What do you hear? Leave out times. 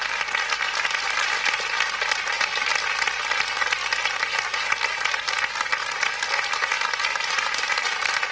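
Theatre audience applauding steadily, a dense, even patter of many hands clapping.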